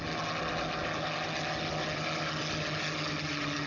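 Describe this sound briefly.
Rolls-Royce Merlin V12 piston engines of Spitfires flying a low pass, a loud, steady propeller-engine drone.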